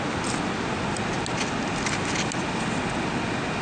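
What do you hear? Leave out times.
Small handling sounds of a ferro rod fire steel being readied: a few faint clicks and rustles.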